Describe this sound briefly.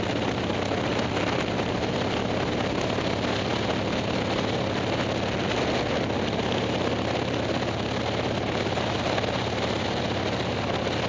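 Harley-Davidson Shovelhead V-twin motorcycle engine running steadily while riding, with wind rushing over the microphone.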